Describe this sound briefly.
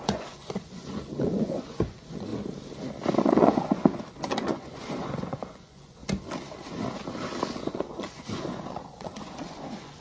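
Perforated car wash sponge full of laundry-detergent foam being squeezed and kneaded by hand, squelching wetly as the suds and soapy water are pressed out and splash back into the basin.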